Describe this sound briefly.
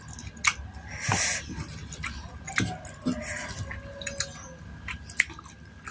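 Close-up wet chewing and mouth sounds of someone eating seblak, soft boiled crackers in spicy sauce, with scattered sharp clicks and scrapes of a wooden spoon in a stone mortar.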